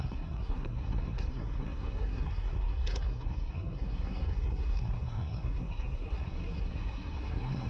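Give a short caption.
Steady wind rushing over the microphone while moving along a road.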